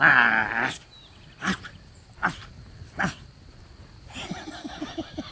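Great Pyrenees puppies yelping and whining as they play. There is a loud squeal just after the start, then three short yips about a second apart, then a run of softer, quick little noises near the end.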